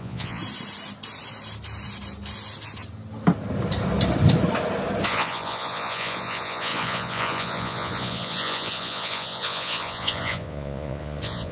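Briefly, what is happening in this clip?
Compressed-air spray gun with a red siphon canister hissing as it sprays cleaning liquid onto metal parts, in several long bursts broken by short pauses.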